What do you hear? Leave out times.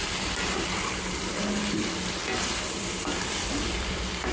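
Potato and capsicum pieces sizzling in oil in a kadai as a wooden spatula stirs in the freshly added masala powders, with a steady hiss and scattered sharp scrapes and knocks of the spatula against the pan.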